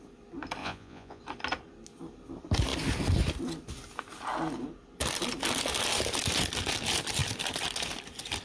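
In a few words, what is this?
paper towel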